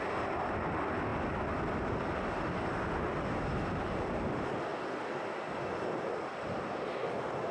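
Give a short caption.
Boeing 767-300ER's twin turbofan engines at takeoff power through the takeoff roll, rotation and climb-out.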